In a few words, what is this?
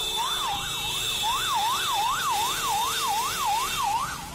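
siren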